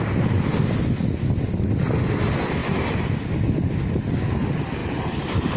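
Wind buffeting the microphone over the wash of small sea waves breaking on a sandy shore, a steady low rumble. The sound cuts out for an instant near the end.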